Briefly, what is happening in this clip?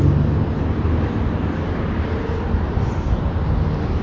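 City street traffic on wet pavement: cars driving past with engines running and tyres hissing, swelling and fading as each passes.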